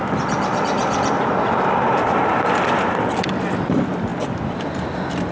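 A motor vehicle running, growing louder about one and a half seconds in and then easing off, with a few sharp clicks and a heavy thump about three and a half seconds in.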